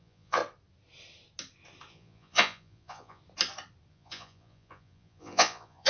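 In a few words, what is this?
gas stove igniter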